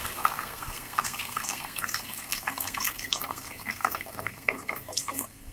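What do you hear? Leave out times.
Water poured from a metal kettle into a frying pan of sautéed vegetables.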